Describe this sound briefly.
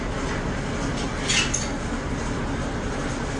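Steady low rumble of outdoor background noise.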